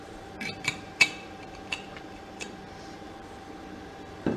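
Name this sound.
clicks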